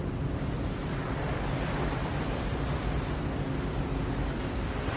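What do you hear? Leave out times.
SR.N6 hovercraft running: a loud, steady roar with a constant hum under it, swelling several times as the craft comes ashore.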